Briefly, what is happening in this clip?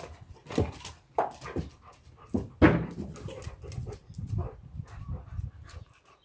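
Dogs at play with a rubber ball, panting and making short dog sounds, with several sudden sounds scattered through.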